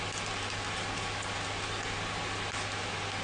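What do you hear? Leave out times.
Scattered light clicks and ticks.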